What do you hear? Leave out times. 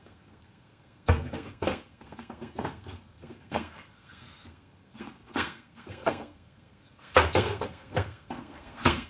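Kitchen clatter.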